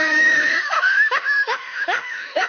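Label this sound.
laughter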